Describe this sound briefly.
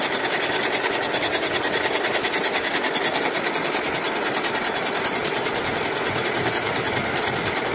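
Milling cutter skimming the deck face of an engine block: a steady, rapid metallic chatter of the cutter on the metal.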